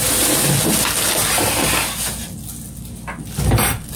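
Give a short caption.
Plastic shopping bags rustling as they are rummaged through.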